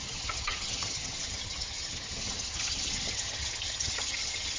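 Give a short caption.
Spring rolls deep-frying in about an inch and a half of cooking oil at about 350 degrees, sizzling steadily.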